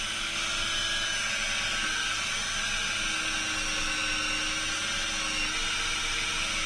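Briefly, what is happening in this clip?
Electric deep-drop reel's motor winding line up under load: a steady whine whose pitch shifts slightly a few times as it works.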